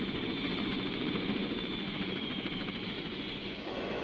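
Westland Sea King helicopter running: a steady high turbine whine over continuous rotor and engine noise.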